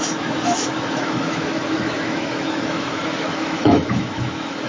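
A wooden spatula scraping fried carrot and onion out of a frying pan into a pot of soup, then stirring the soup, with one sharp knock just under four seconds in over a steady low hiss.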